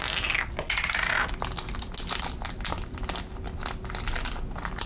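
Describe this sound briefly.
Fingers opening a small plastic toy capsule and handling the tiny plastic charm inside.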